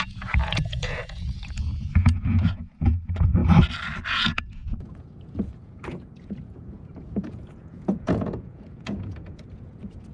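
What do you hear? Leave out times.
Handling noise aboard a fishing kayak at sea: many scattered clicks and knocks of rod, reel and tackle being worked, over water and wind noise.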